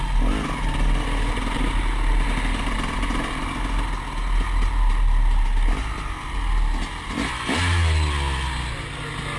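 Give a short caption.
KTM 300 two-stroke enduro motorcycle engine running at low revs and idling for most of the time, heard from a helmet-mounted camera.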